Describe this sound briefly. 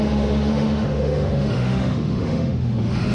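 Demolition derby car engine heard from inside the cab, revving up and falling back again and again as the driver accelerates, lifts off, and accelerates again.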